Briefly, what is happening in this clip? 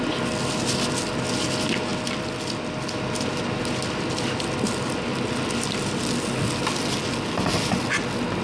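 Fresh banana leaves rustling and crackling as they are handled and smoothed flat on a wooden table, with scattered light clicks and taps as a metal scoop puts down soft dough, over a steady hiss.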